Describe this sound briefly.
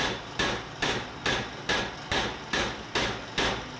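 Homemade power hammer running with a steady hum and a few metallic clicks.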